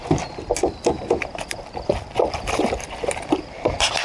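Irregular knocks, clicks and light water splashes around a small boat as a just-caught bass is landed and handled.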